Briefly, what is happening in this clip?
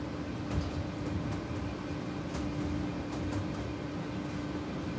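Steady hum of commercial kitchen machinery, with one constant low tone over even noise. Occasional light clicks and knocks of kitchen handling break through.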